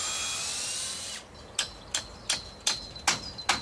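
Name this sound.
drill and hammer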